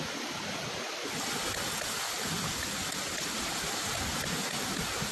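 Wooden pestle pounding red chillies and small green fruits in a wooden mortar: sharp knocks at irregular intervals, often in pairs, starting about one and a half seconds in. Under it, a steady rush of running river water.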